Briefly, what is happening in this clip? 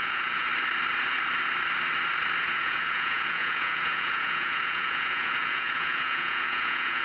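Steady in-flight noise of a light propeller aircraft: the engine and propeller drone under a strong, even hiss, unchanging throughout.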